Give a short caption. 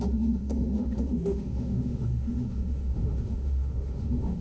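Strong wind gusting across the climber's helmet-camera microphone as a continuous low rumble, with a steady engine-like hum underneath.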